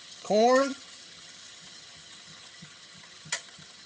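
Liquid from a can of corn pouring into a hot electric skillet, over a steady sizzling hiss with faint, even soft pulses. There is a single sharp click about three and a half seconds in.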